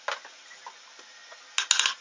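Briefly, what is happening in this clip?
Plywood cabinet panels knocked and handled with scattered sharp wooden knocks and clicks.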